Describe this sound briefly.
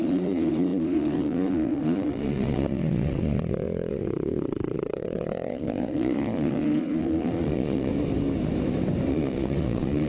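Motocross bike engine heard close up from on board, loud, its revs rising and falling over and over as the throttle is worked and gears change.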